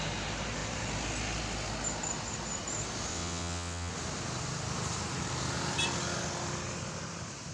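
Road traffic noise as a heavy truck and a coach pass by: a steady rumble of engines and tyres that eases off near the end.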